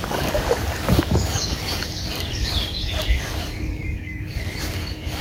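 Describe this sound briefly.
Handling sounds of a baitcasting rod and reel during a jerkbait retrieve: scattered faint clicks and taps over a low rumble.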